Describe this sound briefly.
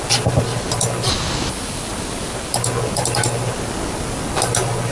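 Scattered light clicks of someone working a computer, some single and some in quick pairs and triplets, over a faint low hum that comes and goes.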